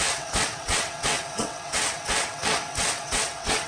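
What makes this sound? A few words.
pulse jet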